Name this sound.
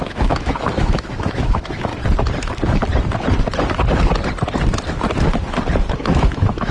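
horse hooves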